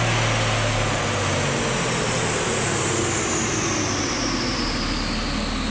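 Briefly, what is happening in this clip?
A 5.9L Cummins turbo-diesel making a pull on a chassis dyno.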